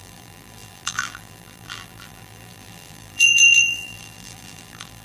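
A plastic spatula scraping and tapping against a porcelain mortar as titanium dioxide powder is spooned in: light scrapes about a second in, then a quick cluster of two or three clinks with a brief ringing tone about three and a half seconds in.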